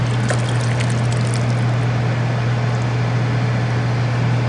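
Gravy poured from a steel pot through a fine mesh strainer, a steady splashing of liquid, over a constant low hum.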